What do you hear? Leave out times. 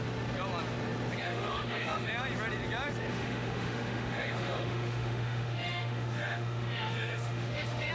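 Steady low drone of a small jump plane's engine heard from inside the cabin during the climb, with voices talking over it.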